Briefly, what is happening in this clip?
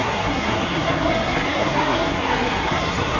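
Supercharged Suzuki Hayabusa inline-four motorcycle engine in a DSP single-seater hillclimb car, heard onboard at hard throttle. Its pitch climbs and drops repeatedly with gear changes and braking for corners.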